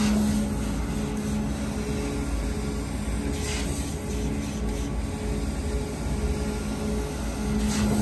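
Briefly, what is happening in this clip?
Amada ACIES 2515 punch/laser combination machine running. It makes a steady mechanical hum with a low tone that drops out briefly now and then, plus several short hisses.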